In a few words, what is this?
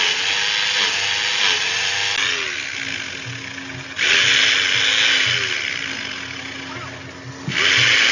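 hammer drill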